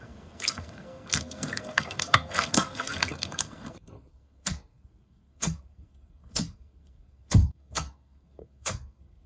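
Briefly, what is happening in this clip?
Wet squelching and crackling as a hand squeezes clear, jelly-like blue slime in a metal bowl.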